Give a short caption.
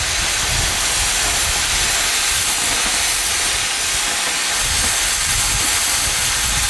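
Oxy-fuel cutting torch hissing steadily as its oxygen jet burns through the thick steel of a steam locomotive's wheel and frame, with an uneven low rumble beneath.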